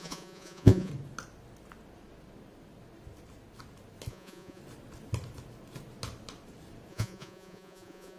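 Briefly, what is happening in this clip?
Metal spoon clinking and scraping in a plastic jar while cut red chillies and dry spice mix are stirred.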